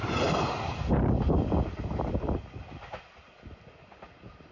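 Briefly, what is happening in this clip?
A double-deck regional express train passes close by.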